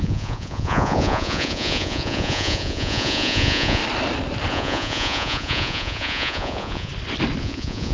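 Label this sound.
snowboard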